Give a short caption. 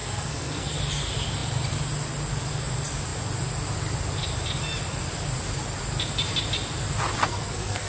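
Outdoor ambience of a steady high-pitched insect drone.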